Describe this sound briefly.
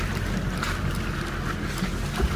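Cabin sound of a Toyota Land Cruiser HDJ80 driving over a rough, muddy forest track: its 4.2-litre straight-six turbo diesel runs steadily.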